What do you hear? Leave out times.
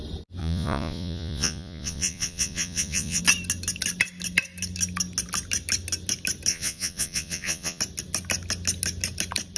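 A metal fork beating eggs in a bowl.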